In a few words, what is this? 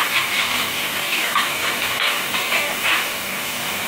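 jar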